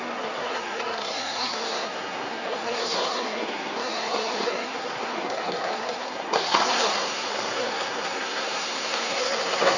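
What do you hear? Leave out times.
Komatsu PC210LC hydraulic excavator's diesel engine and hydraulics running under load as it works a gravel pile.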